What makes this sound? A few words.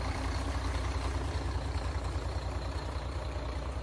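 truck engine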